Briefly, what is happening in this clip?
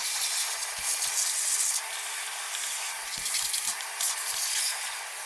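Shop vac running with a steady whine, sucking metal shavings and dried coolant residue off a cold cut miter saw, with scattered clicks as bits go up the hose.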